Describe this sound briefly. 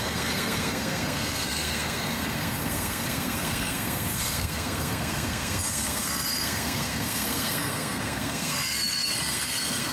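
Freight train of double-stack container well cars rolling past in a steady, loud rumble of wheels on rail, with high-pitched wheel squeal coming and going.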